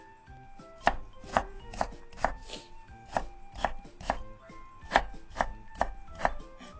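Kitchen knife chopping through sliced sweet potato onto a wooden cutting board, cutting it into thin strips, with sharp knocks about twice a second at an uneven pace.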